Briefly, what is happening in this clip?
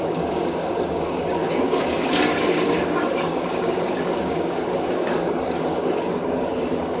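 A 2004 Mansfield Alto toilet flushing: water rushes into and swirls down the bowl.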